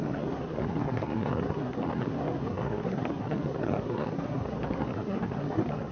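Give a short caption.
Steady, loud wind rush on the microphone of a camera riding on a moving Vespa 300 scooter, with the scooter's running and road noise mixed in.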